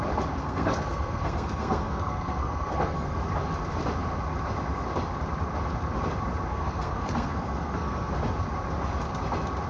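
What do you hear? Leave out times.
KiHa 66 diesel railcar running under power with a steady, loud engine drone.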